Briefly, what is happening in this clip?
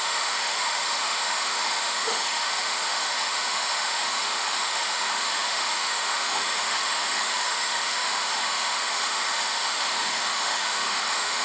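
Chicken curry sizzling in the pan.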